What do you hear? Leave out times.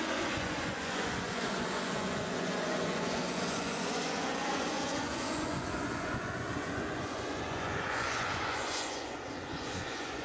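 Large-scale RC Mi-24 helicopter in flight: its Pahl Taurus two-stage model turbine and five-blade main rotor are heard together, with a thin high steady whine over the rotor noise.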